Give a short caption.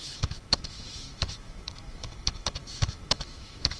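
Typing on a computer keyboard.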